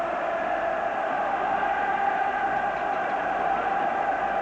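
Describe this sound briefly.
Steady din of a large stadium crowd, many voices blended into one continuous noise with no single shout standing out.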